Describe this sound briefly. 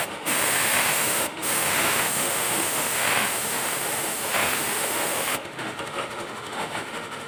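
Small air compressor running steadily under an airbrush spraying paint.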